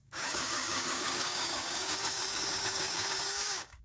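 Power wrench running steadily for about three and a half seconds, with a steady mid-pitched whine, driving an E12 Torx socket on a long extension to undo an engine-mount bolt; it stops abruptly once the bolt is loose.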